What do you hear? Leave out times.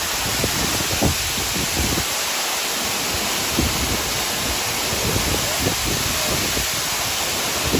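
Waterfall in full monsoon flow, a steady rush of falling water heard from close by.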